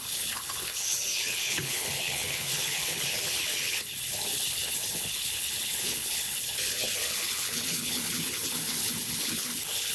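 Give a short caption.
Manual toothbrush scrubbing against teeth, a steady scratchy rasping.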